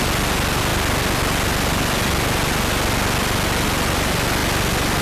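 Loud, steady static hiss spread evenly across all pitches, with no voice coming through. It is the sound of a broken live-stream audio feed, where noise has replaced the studio microphones.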